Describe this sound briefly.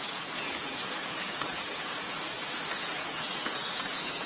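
Steady rain falling, an even hiss with scattered faint taps of drops.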